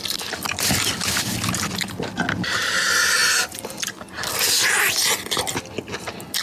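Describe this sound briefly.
Close-up crunching and chewing of crispy fried KFC chicken wings, a dense run of small, irregular crackling crunches.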